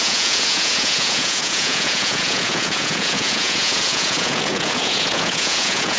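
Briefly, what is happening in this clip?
Loud, steady wind buffeting on the microphone of a bass boat running at speed, over its Mercury outboard motor.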